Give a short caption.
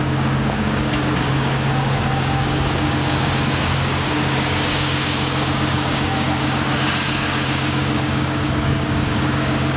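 Street traffic with a Fukui Railway 200-series tram approaching slowly on street track under a steady low hum.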